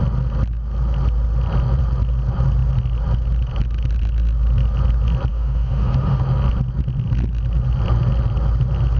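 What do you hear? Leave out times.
Steady wind rumble on a bicycle-mounted action camera's microphone at racing speed, mixed with tyre noise on asphalt.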